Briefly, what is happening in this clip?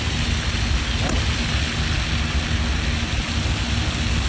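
Light rain falling: a steady hiss, with a low wind rumble on the microphone.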